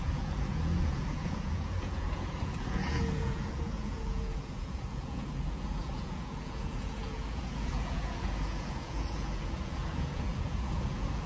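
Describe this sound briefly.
Car road noise in slow freeway traffic: a steady low rumble of engine and tyres, with a couple of brief swells as nearby vehicles pass.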